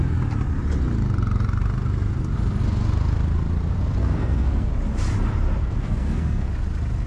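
Motorcycle engine running at low speed in roadside traffic, a steady low rumble, with a short hiss about four and a half seconds in.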